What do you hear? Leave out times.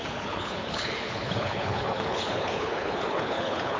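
Live basketball game sound: steady crowd noise in an indoor arena, with short high squeaks from sneakers on the hardwood court and a ball bouncing.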